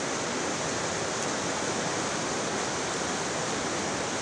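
Steady rushing of a flooded river, an even wash of water noise with no breaks.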